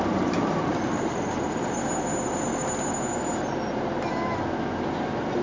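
TTC CLRV streetcar running along its track, heard from inside the car: a steady rumble of wheels and motor, with a thin high squeal from about a second in, lasting some two seconds.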